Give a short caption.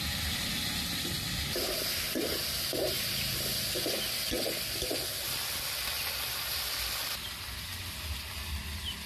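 Small birds chirping in quick, short calls.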